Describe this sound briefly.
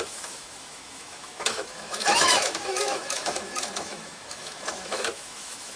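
Electric sewing machine stitching: a few short runs that speed up and slow down.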